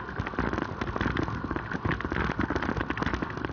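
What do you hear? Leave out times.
Steady rush of wind and road noise from a road bicycle moving at speed, with crackling wind buffeting on the microphone.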